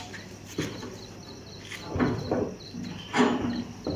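Crickets chirping in a steady, evenly pulsed trill. A few louder bumps and scrapes come through about two and three and a half seconds in as a heavy machine is shifted by hand.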